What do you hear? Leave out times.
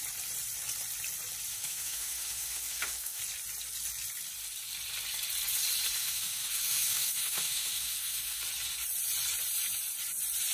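Beef steak sizzling in hot oil and butter in a frying pan.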